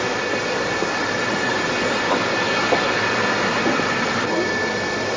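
Steady turbine noise on an aircraft flight line: an even roar with a high, constant whine held over it.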